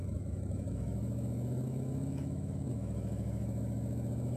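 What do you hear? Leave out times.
Big-block Chevrolet V8 of a drag race car running at low speed, heard from inside the cabin.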